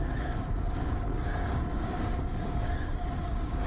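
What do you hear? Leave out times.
Wind and road noise of a time-trial bicycle ridden at race speed: a steady low rushing with a constant hum over it.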